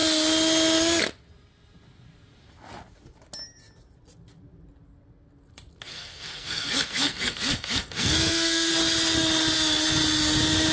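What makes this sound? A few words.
drill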